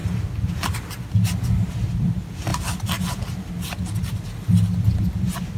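Stiff game cards being slid and flipped from hand to hand: faint papery rustles and light clicks, over a low background hum.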